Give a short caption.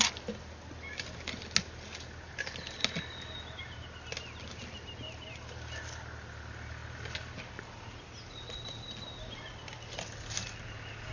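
An African elephant feeding in dry bush, with sharp snaps and cracks of twigs and branches.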